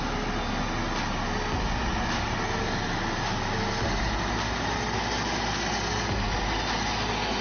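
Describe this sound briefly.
Volvo motor grader's diesel engine running steadily under load while the grader works its blade through wet earth.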